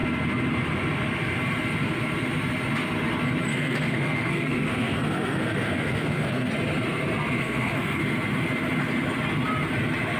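Fire trucks' engines running steadily, a loud continuous drone with a hissing edge, as they pump water for the hoses, with motorcycles passing close by.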